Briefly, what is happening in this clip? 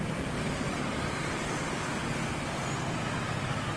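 Jet engines of a Lion Air Boeing 737 at takeoff thrust as it climbs away.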